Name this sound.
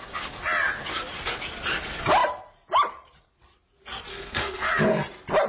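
dog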